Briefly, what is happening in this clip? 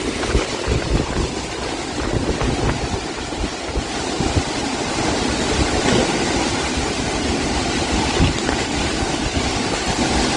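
Strong typhoon wind gusting and rumbling on the microphone, over a steady rushing noise.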